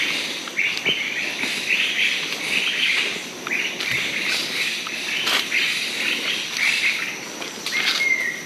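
Footsteps scuffing through leaf litter on a dirt trail at a walking pace, about two steps a second. A steady high insect buzz runs underneath, and a single short bird chirp sounds near the end.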